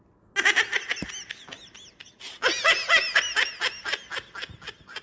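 A person laughing in a high-pitched giggle in two bursts, the second louder and longer, tailing off into short, faint breaths of laughter.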